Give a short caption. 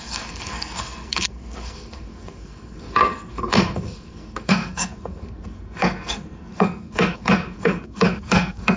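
Kitchen knife slicing shiitake mushrooms on a wooden cutting board.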